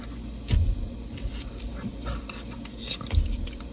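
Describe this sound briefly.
Soft rustles, brushes and four dull thumps from a person signing in a car seat: hands and arms moving against clothing, body and seat. Under it runs a faint steady high chirr of crickets.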